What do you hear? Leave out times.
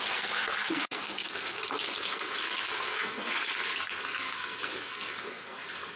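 Blended dried-chili spice paste sizzling in hot oil in a pot as it is sautéed.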